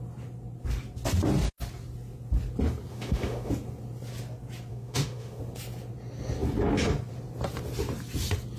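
Handling noises on a tabletop: scattered knocks, thumps and paper rustles as a notepad is picked up and held up, over a steady low hum. The loudest thump comes about a second in, and another about six and a half seconds in.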